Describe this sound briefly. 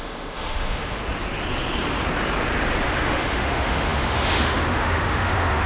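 FPV drone in flight, with wind rushing and a steady low rumble.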